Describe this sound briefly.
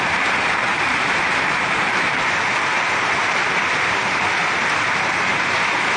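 Steady rain falling on tent fabric, with rainwater running off its edge in streams.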